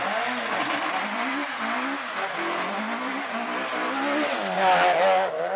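Ford Puma rally car's engine revving hard as it launches from the stage start and accelerates away, its pitch rising and falling through the gears and loudest about four and a half seconds in. Other rally car engines run steadily behind it.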